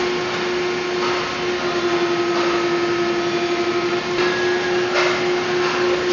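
Old plastic injection-moulding machine running: a loud, steady machine hum on one constant tone. A fast pulsing comes in from about one and a half seconds in to about four and a half, and a few short sharp noises come near the end.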